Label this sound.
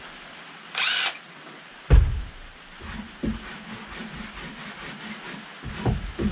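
power tool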